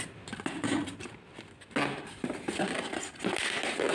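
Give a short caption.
Inflated latex twisting balloons squeezed and rubbed by hand, giving irregular rubbery squeaks, creaks and crackles.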